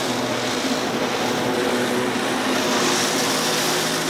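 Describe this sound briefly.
Allis-Chalmers 190XT tractor engine running steadily under load while the Gehl 750 forage harvester it pulls chops standing corn into silage and blows it into a wagon.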